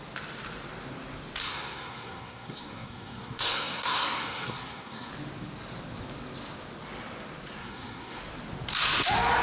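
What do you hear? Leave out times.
Kendo bamboo shinai clacking against each other in a few sharp, separate knocks.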